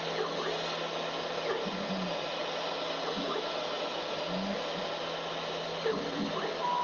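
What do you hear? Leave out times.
CNC router milling a 3D model: the spindle runs steadily under load while the axis drive motors whine in changing tones as the cutter moves.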